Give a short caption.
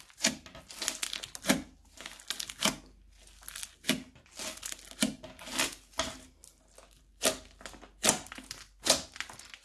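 Crunchy slime being squeezed and poked by hand.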